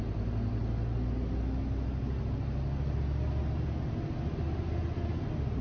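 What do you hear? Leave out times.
Scania N230UD double-decker bus's diesel engine and driveline heard from inside the bus as it drives at speed. It pulls steadily, and its note dips and climbs again several times.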